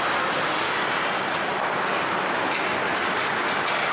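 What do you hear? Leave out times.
Ice hockey rink during play: a steady loud noise of skates scraping the ice and arena din, with a few faint knocks from sticks and puck.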